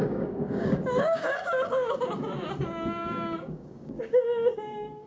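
A girl's wordless vocal sounds, whining and laughing, with a held note about three seconds in and another, slightly falling, near the end.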